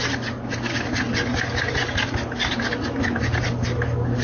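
A wooden craft stick stirring thick acrylic pouring paint in a cup, scraping and clicking against the cup in quick, irregular strokes, over a faint steady low hum.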